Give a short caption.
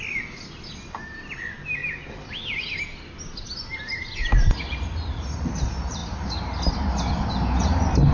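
Small birds chirping and twittering throughout.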